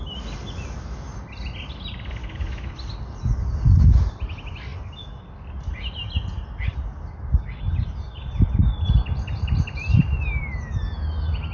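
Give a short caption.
Small birds chirping and singing throughout: many short chirps and rising and falling whistles. A few dull low thumps are also heard.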